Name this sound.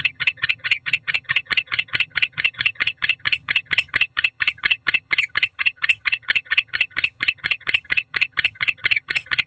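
barn owl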